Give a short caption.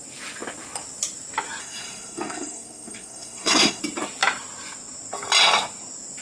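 Wooden spatula knocking and scraping against a frying pan and a ceramic plate as food is dished up, giving scattered sharp clinks.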